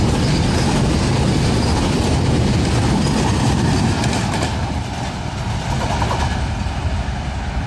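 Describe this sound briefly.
A rake of BCACBM double-decker car-carrier wagons rolling past at close range, a loud steady rumble of steel wheels on rail.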